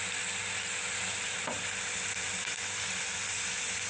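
Hot oil sizzling steadily around dried red chillies, tempering seeds and cumin in a steel pan, with a few scattered sharp pops. This is the tadka (tempering) frying in the oil.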